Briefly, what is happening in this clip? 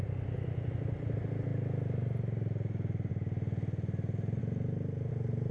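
Motorcycle engine running while riding.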